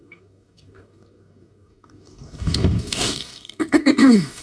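Plastic candy wrappers crinkling as a doll made of wrapped candies is handled and moved, starting a little over two seconds in. Near the end comes a short voiced hum that falls in pitch, mixed with more crinkling.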